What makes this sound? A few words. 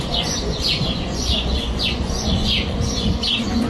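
bird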